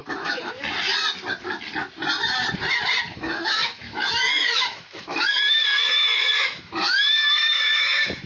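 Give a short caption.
Pig squealing as it is held down by hand.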